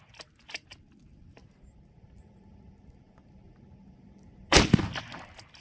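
Steyr Scout bolt-action rifle in .308 Winchester: one rifle shot about four and a half seconds in, trailing off in echo. Before and after it come quick metallic clicks of the bolt being cycled to chamber the next round.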